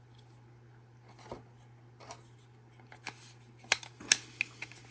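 Small hard-plastic clicks and scrapes as a battery pack is pressed into a snap-fit plastic robot body frame, a handful of sharp ticks mostly in the second half, the loudest near the end, over a steady low hum.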